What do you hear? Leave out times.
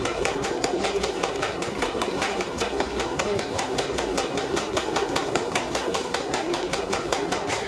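Mechanical power hammer running and striking hot steel in a rapid, continuous train of blows while a hammer head is forged.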